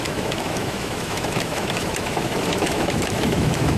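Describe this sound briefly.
Heavy rain pouring steadily onto a flooded field.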